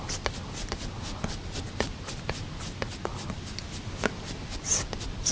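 Small makeup brush dabbing and stroking close to the microphone: soft scratchy taps several times a second, with a few brief high hisses.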